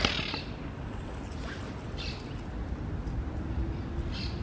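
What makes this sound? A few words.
animal call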